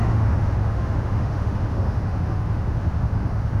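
Auto rickshaw's small engine running with road noise as it drives along, heard from inside the open passenger cabin as a steady low drone.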